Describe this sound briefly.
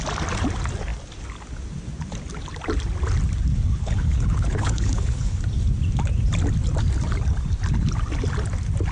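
Kayak being paddled: paddle blades splashing and dripping.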